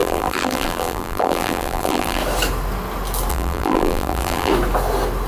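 Metal ladle stirring flattened rice cooking in water in a stainless steel pot, knocking and scraping against the pot's sides in short, irregular strokes, about half a dozen times.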